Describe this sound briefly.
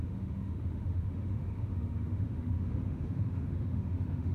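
A truck's engine running steadily while driving, a low rumble heard from inside the cab.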